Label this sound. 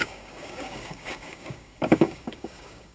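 car interior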